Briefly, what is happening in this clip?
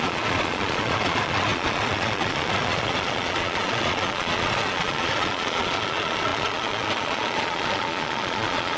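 Parked semi trucks' diesel engines idling, a steady continuous drone.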